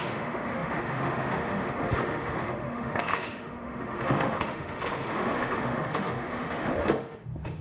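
Refrigerator door dispenser running into a water bottle: a steady mechanical rush and hum with a few knocks, cutting off about seven seconds in.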